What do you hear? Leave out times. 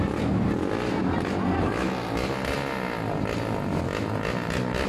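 Motorcycle engines running close by amid continuous street traffic noise.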